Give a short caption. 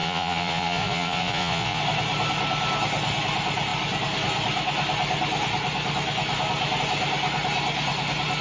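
Sawmill bandsaw running steadily while its blade cuts through a beam of salam wood.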